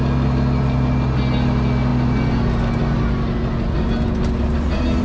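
John Deere wheel loader's diesel engine running steadily as the loader drives forward.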